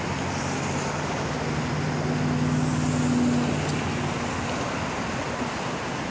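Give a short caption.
Steady road traffic noise.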